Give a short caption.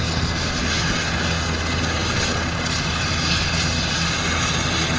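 Military transport helicopter running on the ground with its rotors turning: a steady turbine whine over the rotor noise, slowly growing louder.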